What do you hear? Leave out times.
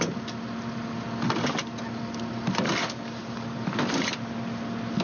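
Heavy diesel recovery equipment running steadily under a string of short cracks and crunches from the wrecked trailer and its debris.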